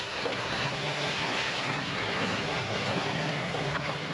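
Dodge pickup truck driving through puddles on a muddy dirt road: engine running under the splash and hiss of tyres in water and mud, growing louder as the truck comes close.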